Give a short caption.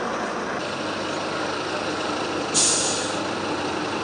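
Street traffic running steadily.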